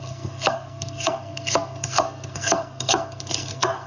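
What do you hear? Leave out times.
A fixed-blade kitchen knife slicing an onion on a wooden cutting board.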